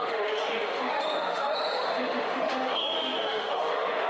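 Game sounds in a sports hall: a hubbub of players' and spectators' voices, a handball bouncing on the wooden floor, and a few short high squeaks.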